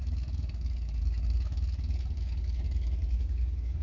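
Cars moving at highway speed: a steady rush of road and wind noise, with a heavy low rumble of wind on the microphone.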